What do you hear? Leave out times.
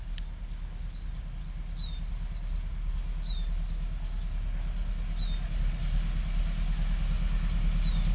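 General Electric diesel-electric locomotive approaching and passing with its train.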